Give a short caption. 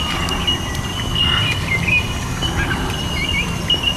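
Pond-side ambience: a steady high-pitched insect trill pulsing rapidly throughout, with scattered bird chirps and calls over a faint low background noise.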